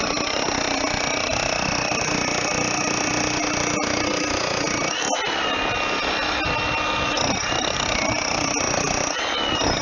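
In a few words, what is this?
power tool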